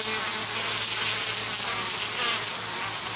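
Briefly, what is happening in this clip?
Italian honeybees buzzing at the hive entrance as foragers fly in and out, a faint steady hum.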